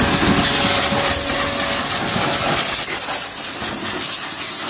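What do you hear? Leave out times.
Pressure-washer jet hissing steadily as it sprays water over a car's engine bay, with the washer's pump humming faintly underneath.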